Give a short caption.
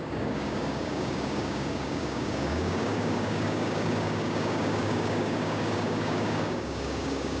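Vintage combine harvester's diesel engine and threshing machinery running steadily at work in wheat.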